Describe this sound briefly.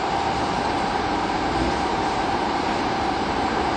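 Kobe Municipal Subway 1000 series train running, heard from inside the car: steady wheel and rail rumble with a steady whine from its IGBT-VVVF drive.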